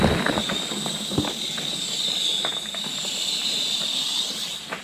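Bicycle CO2 cartridge inflator hissing as the gas discharges through the valve adapter, a steady high whistling hiss with a few light clicks of handling, dying away near the end. The rider suspects the cartridge had overheated or expired.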